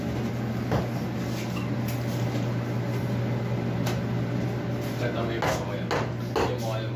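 A metal spoon clinking sharply against a drinking glass four times in the last few seconds, over a steady low hum.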